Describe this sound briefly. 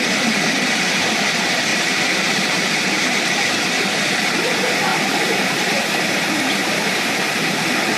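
Steady background hiss and hum with a faint high tone, unchanging throughout, with no distinct events.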